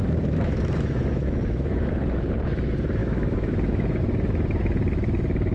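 Motorcycle engine running steadily as the bike is ridden.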